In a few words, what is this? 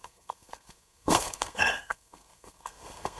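clothing rustle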